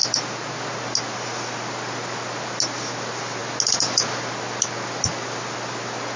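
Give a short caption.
Computer mouse clicking: scattered sharp clicks.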